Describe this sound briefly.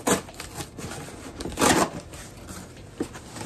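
A package being opened by hand: packaging crackling and clicking in an irregular run.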